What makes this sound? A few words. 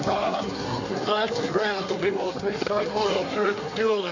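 outboard motor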